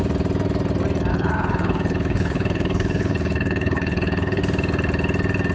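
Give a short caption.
Outrigger fishing boat's engine running steadily at cruising speed, with a fast even pulse.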